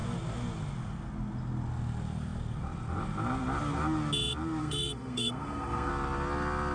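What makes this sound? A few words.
motorcycle engine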